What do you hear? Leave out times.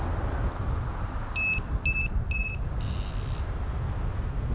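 Wind rushing over the microphone of a paraglider pilot in flight. Over it a flight variometer beeps.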